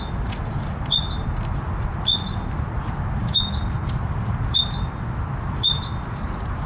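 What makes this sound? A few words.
animal call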